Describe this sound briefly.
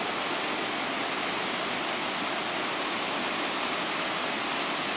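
Whitewater rapids of a river in high water, rushing steadily.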